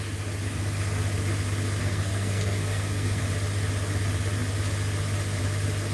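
Steady low hum with a faint even hiss: room background noise.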